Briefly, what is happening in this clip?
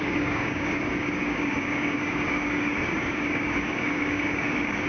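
Forta sawmill line running under commissioning: the canter's circular saws and the chain conveyors and transfer deck make a loud, steady machine noise.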